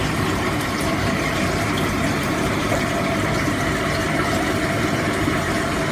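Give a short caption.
Reef aquarium coral trays with water circulating and pumps running: a steady wash of water over a low, steady hum.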